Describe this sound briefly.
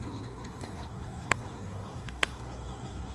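A duck being plucked by hand, with sharp irregular clicks as feathers are pulled out.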